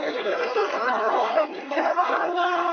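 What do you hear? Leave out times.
A packed crowd of football supporters shouting at close range, many voices overlapping at once.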